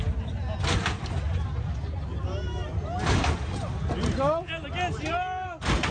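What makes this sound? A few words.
car engine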